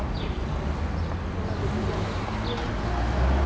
Berlin: Vermessungspunkt Friedelstraße / Maybachufer - Klangvermessung Kreuzkölln ::: 28.04.2011 ::: 09:32